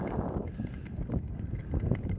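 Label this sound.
ice skating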